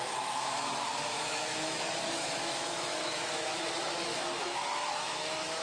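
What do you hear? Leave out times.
A pack of racing karts with Rotax 125 Junior Max two-stroke engines running together at race speed. Several engines buzz at once, their pitch rising in overlapping sweeps as they accelerate.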